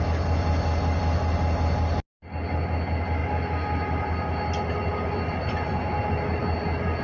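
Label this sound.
locomotive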